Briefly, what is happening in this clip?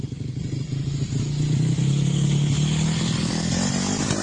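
Dirt bike engine running.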